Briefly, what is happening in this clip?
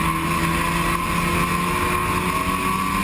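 Touring race car engine running hard at high revs, heard from inside the cockpit over road and wind noise.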